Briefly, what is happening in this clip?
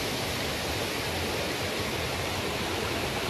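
Waterfall rushing steadily.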